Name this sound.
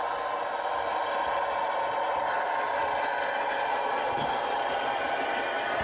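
model train horn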